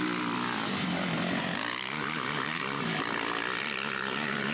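ATV engines revving up and down as the quads ride across a dirt field, with the pitch rising and falling repeatedly and more than one engine overlapping about two seconds in.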